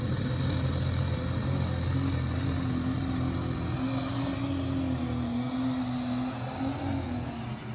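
A super stock pulling tractor's diesel engine running flat out under heavy load as it drags the weight-transfer sled down the track. The engine note holds high and steady, wavering slightly in the middle of the pass.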